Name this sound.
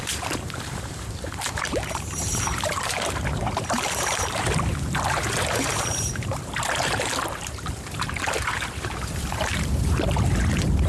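water lapping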